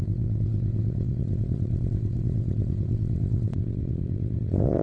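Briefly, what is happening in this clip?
Scion FR-S / Subaru BRZ with a Borla cat-back exhaust, its 2.0-litre flat-four idling steadily with a deep, even exhaust note.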